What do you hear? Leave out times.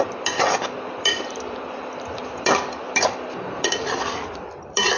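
Spatula stirring spinach paste and chicken pieces in a pan, with repeated sharp clacks and scrapes of the spatula against the pan over a steady background hiss.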